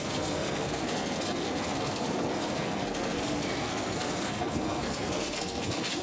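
Subaru Impreza GC8's flat-four engine running hard under load, heard from inside the cabin, with loud tyre and gravel noise from driving fast on a dirt track.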